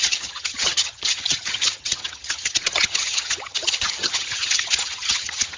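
Water splashing fast: a dense, irregular run of quick splashes and drips with no let-up.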